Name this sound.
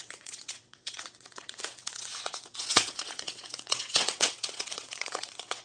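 foil wrapper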